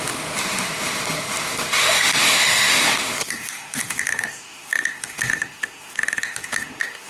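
Mechanism of a stripped-down IKEA SY sewing machine running, with a whine that rises and falls about one and a half seconds in. From about three and a half seconds in it gives way to irregular sharp metallic clicks and clacks.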